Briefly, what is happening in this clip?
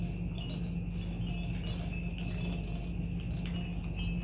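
Hanging plastic chains, rings and rattle toys of a puppy play gym jingling and clattering, a busy run of small clicks and tinkles, as Boston terrier puppies tug and bat at them.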